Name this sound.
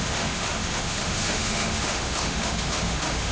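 brush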